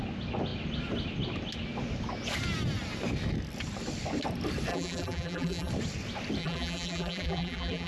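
Water slapping against a bass boat's hull and wind on the microphone, with a few sharp clicks, the loudest about four seconds in.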